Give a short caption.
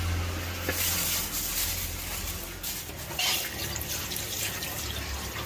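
Water running or pouring, over a steady low hum, with a few short knocks.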